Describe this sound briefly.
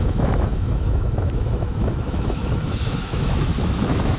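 Wind rushing over a bike-mounted action camera's microphone while riding a road bike at speed, a steady low rumble that flutters constantly.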